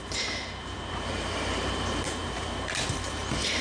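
Tarot cards being handled and slid on a wooden table: a soft rustle with a few light clicks and taps about two and three seconds in, over a low steady hum.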